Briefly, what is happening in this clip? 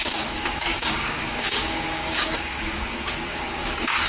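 Metal telescopic ladder being collapsed section by section: irregular metallic clicks and clacks as the rung sections slide down and stack onto each other, over steady background noise.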